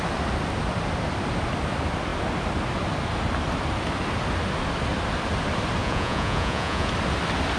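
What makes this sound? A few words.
river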